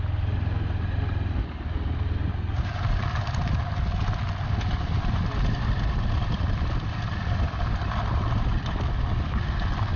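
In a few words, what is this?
motorcycle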